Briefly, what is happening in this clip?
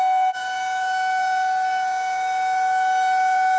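Outdoor tornado warning siren sounding a steady tone during a scheduled test: one held high note that neither rises nor falls in pitch, swelling and fading a little in loudness.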